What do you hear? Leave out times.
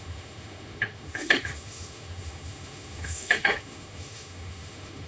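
Dishes clinking and knocking on a kitchen counter.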